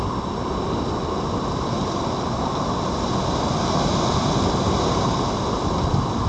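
Steady outdoor background noise: a low rumble with hiss over it, swelling slightly partway through, with no distinct events.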